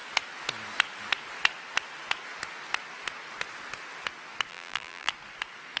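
Audience applauding, with one pair of hands clapping close and steadily, about three claps a second, over the general applause.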